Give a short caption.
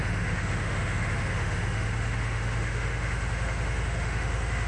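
6.5-litre turbo-diesel V8 of a 1999 GMC 3500 pickup running while the truck drives, heard from beneath the chassis together with tyre, road and driveline noise.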